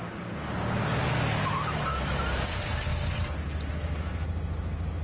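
A car driving up on a wet street: engine and the hiss of tyres on wet tarmac, swelling about half a second in, with a brief squeal about one and a half seconds in.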